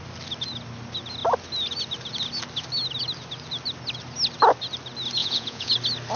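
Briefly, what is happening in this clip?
Chicks peeping almost nonstop in short, high chirps.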